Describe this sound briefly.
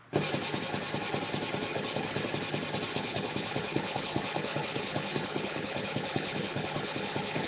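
GIM8008 brushless gimbal motor driven by a VESCular6 controller with rapidly alternating +15 A and -15 A current commands, so the rotor is jerked back and forth.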